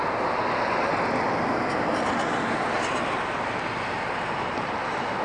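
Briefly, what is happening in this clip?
Road traffic noise: vehicles passing one after another in swells.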